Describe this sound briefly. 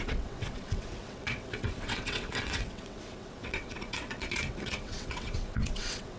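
Irregular small clicks, taps and scrapes of hands handling a computer CPU card while its heatsink screws are being fitted.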